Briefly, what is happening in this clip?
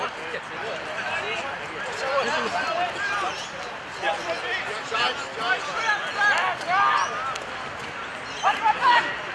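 Several men's voices calling out across an open football ground, overlapping and indistinct.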